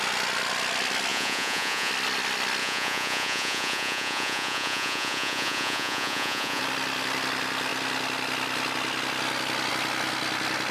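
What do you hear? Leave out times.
John Deere 8100 tractor's six-cylinder diesel engine running steadily while pushing grass silage.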